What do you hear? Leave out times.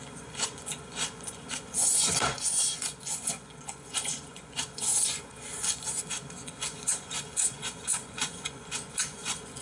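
A man eating close to the microphone: chewing a mouthful of rice and braised mackerel.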